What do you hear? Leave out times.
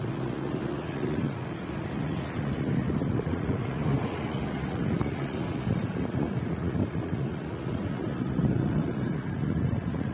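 Wind buffeting the microphone of a moving scooter, with the motorbike's small engine running steadily underneath as a low hum.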